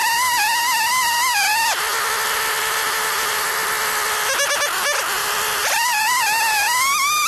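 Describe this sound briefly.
Gas chainsaw on an Alaskan chainsaw mill running at high revs as it rips lengthwise through a walnut log, a steady whine.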